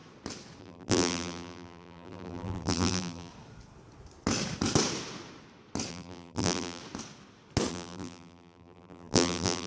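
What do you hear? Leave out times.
Fireworks firing in a quick series.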